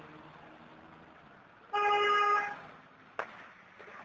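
A car horn honks once, a single held note lasting under a second about two seconds in. A sharp click follows about a second later, over low steady background noise.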